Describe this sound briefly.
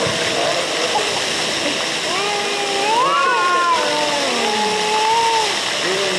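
Two domestic cats yowling at each other in a territorial standoff.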